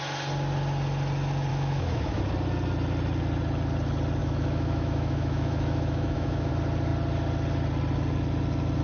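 Onan CCK two-cylinder air-cooled engine running steadily on a prototype aftermarket carburettor fuel-system kit. Its note shifts about one and a half seconds in, then holds an even speed.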